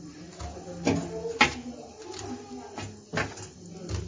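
Several sharp knocks and clicks at a steel cooking pot as fried lentil vadas are put by hand into simmering buttermilk curry, the loudest about one and a half seconds in.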